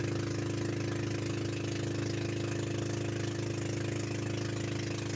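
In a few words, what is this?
boat engine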